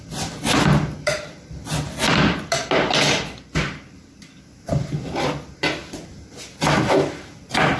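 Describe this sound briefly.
Kitchen knife cutting tomatoes on a plastic cutting board: a series of irregular knocks as the blade goes through the tomato onto the board, with short scraping sounds between them.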